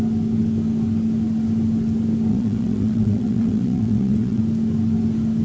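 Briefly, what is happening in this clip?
Steady low electrical or mechanical hum holding two even tones.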